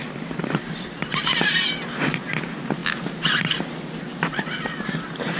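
Scattered clicks and small splashes as a hooked fish is reeled in beside the boat.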